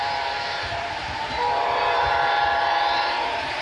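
Amtrak P42 diesel locomotive horn sounding a multi-note chord in long blasts: one ending about a second in, a second from about a second and a half to just past three seconds, and a third starting at the very end, over a steady low rumble of the running train.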